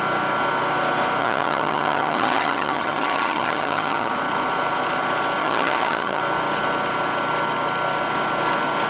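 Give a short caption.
Food processor motor running steadily at full speed, its blade churning soft butter and chives, with a steady whine over the noise.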